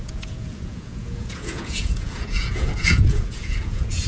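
Rough scraping and rubbing on the painted sheet-metal top of a scrap-built camp wood stove, with burnt white paint being scraped off. Rustling steps and a low thump come about three seconds in.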